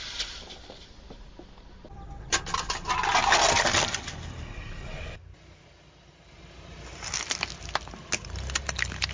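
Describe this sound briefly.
A car's tyre crushing plastic objects, among them a soda bottle and a bag of plastic toy eggs, with three separate spells of cracking and crunching plastic over a low engine hum.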